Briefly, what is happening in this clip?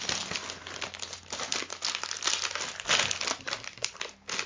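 Thin plastic Lego parts bag crinkling as it is opened and emptied, with small plastic bricks clattering out onto a wooden table.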